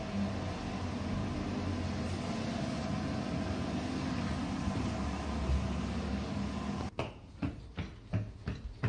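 Steady hum of running machinery in an engine-room compartment. It cuts off sharply about seven seconds in as a door shuts, and is followed by quick footsteps climbing stairs.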